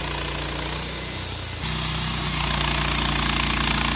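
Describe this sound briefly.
Woodmizer LT15 portable bandsaw mill running steadily.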